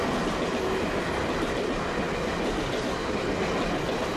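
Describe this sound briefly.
Long Canadian Pacific freight train's cars rolling past with a steady rumble, their wheel flanges squealing in several sustained high tones, the flange squeal typical of a sharp curve.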